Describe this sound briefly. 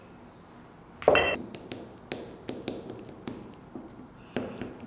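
Eggs and chopped vegetables being beaten with a wooden fork in a ceramic bowl.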